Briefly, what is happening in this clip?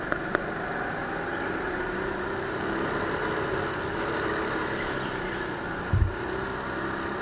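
Sodi GT5R rental kart's 200 cc Honda single-cylinder four-stroke engine running under way, its pitch rising and falling with the throttle, over tyre and wind noise.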